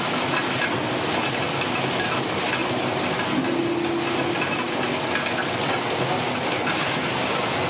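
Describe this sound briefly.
Brush-roller taro peeling and washing machine running.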